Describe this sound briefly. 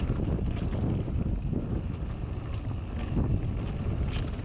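Wind buffeting the microphone over the rumble of mountain bike tyres on a dirt trail, with scattered clicks and rattles from the bike riding downhill.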